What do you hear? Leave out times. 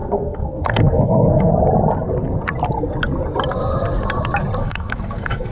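Underwater rush and gurgle of scuba air bubbles streaming up past the microphone, with many scattered sharp clicks and pops.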